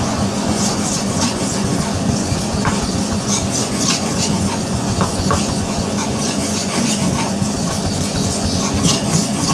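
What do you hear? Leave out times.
Steel knife blade being stroked back and forth on a wet Chosera 400 waterstone: a continuous scraping rub of steel on stone, with a few sharp clicks. The edge is being honed at a slightly raised angle to form a micro bevel.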